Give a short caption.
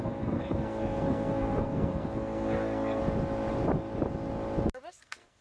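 Motorboat engine running steadily at speed, with a constant drone and water rushing past the wooden hull.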